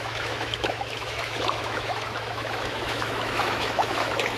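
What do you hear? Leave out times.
Sea water washing and lapping against shore rocks, a continuous rushing wash with scattered small clicks, over a steady low hum.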